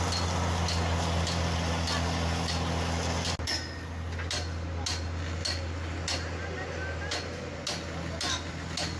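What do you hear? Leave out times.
An engine running steadily.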